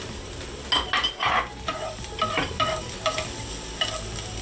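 Minced garlic sizzling in hot cooking oil in a pan, while a spatula stirs it and scrapes and knocks against the pan, most busily about a second in.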